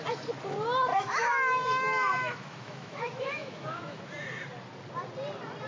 Lithuania - Playground near the Lagoon
Recordist: Liviu Ispas
Description: Near the lagoon besides a kids playground. Children playing, people taking, water sounds, birds and bikes passing by. Recorded with ZOOM H2N Handy Recorder.